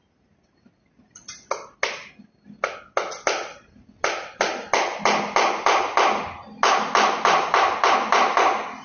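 Sharp hand-tool strikes on a wall-mounted electrical box, like hammering. A few spaced knocks come first, then a fast run of about three a second that stops about eight and a half seconds in, and one more loud strike near the end.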